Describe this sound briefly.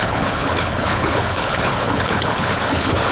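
Steady rain falling outdoors: an even hiss with scattered sharp ticks of drops striking nearby surfaces.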